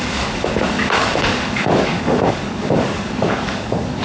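Footsteps on a wooden floor: about nine soft, unevenly spaced steps as people walk away.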